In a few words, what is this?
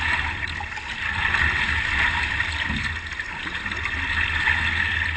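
water lapping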